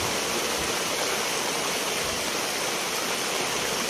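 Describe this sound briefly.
Steady, even rush of heavy water, like a downpour of rain or fast-running water.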